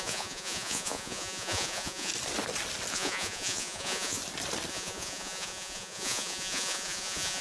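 Footsteps crunching through dry leaf litter and brush on a forest floor, with irregular sharp crackles and snaps underfoot.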